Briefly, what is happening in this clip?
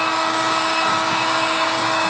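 Portable electric air pump motor running with a steady, unchanging hum.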